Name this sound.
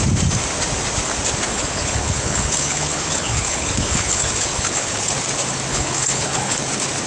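horse hooves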